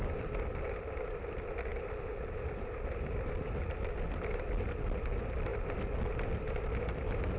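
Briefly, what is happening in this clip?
Wind rushing over a bicycle-mounted camera's microphone, mixed with steady tyre and road rumble from road bikes riding in a group.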